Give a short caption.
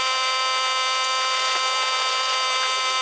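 Pressure washer running: a steady, even whine over a faint hiss.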